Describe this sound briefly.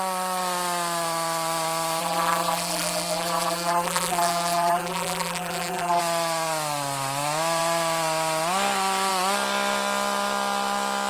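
Two-stroke chainsaw running at high speed, cutting through a felled red oak log.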